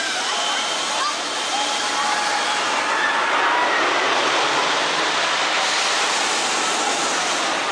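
S&S Screamin' Swing ride in motion: a steady rushing noise from the swinging arms that swells through the middle, with faint rider screams and voices on top.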